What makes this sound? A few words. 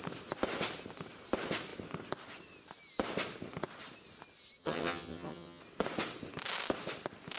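fireworks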